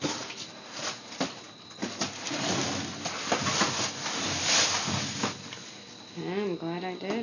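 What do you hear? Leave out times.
Rummaging through dumpster rubbish.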